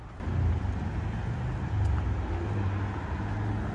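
Road traffic rumbling, a vehicle engine's low drone, which gets louder about half a second in and cuts off suddenly at the end.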